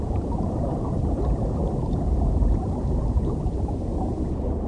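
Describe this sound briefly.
Underwater ambience: a steady, muffled low rumble and gurgle of water.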